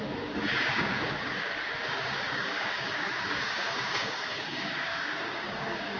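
Industrial wide-belt sanding machine running with a loud, steady roar, which grows louder about half a second in.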